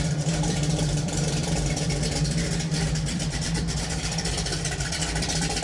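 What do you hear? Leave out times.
A vehicle engine running loudly and steadily, holding an even pitch.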